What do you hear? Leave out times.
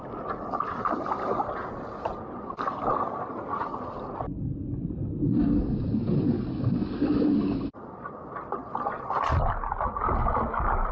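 Water splashing and sloshing around a fishing kayak's hull as it is paddled through small surf, with the splash of paddle strokes.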